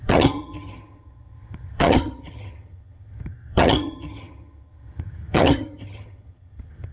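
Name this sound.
gun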